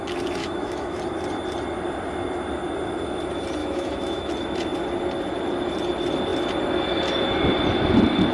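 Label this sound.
engine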